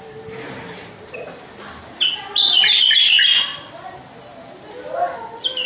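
Bulbul singing: a loud burst of quick whistled notes about halfway through, and another phrase beginning near the end.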